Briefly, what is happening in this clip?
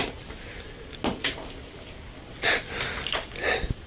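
Irregular light clicks and knocks from kittens batting at a plastic ball-track tower toy.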